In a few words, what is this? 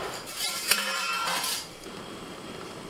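pot lid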